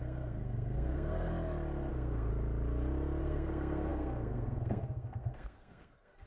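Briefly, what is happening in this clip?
Yamaha TW200's single-cylinder four-stroke engine revving hard in repeated rising and falling surges, with the rear tyre spinning for grip, hard enough that the rider smells burning rubber.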